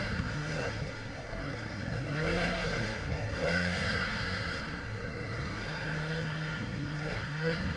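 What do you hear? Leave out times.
Ski-Doo Summit snowmobile engine revving in deep powder.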